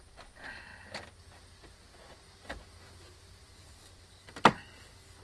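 Plastic dashboard trim of a Jeep being worked into place by hand: a short plastic squeak and scrape about half a second in, a few light clicks, and one loud sharp snap about four seconds in as a piece seats.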